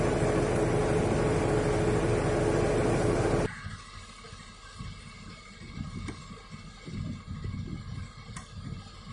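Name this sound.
machinery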